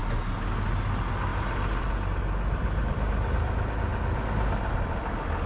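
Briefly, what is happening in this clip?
A tow truck's engine running while the truck rolls along slowly, with steady low engine drone and road noise heard from inside the cab.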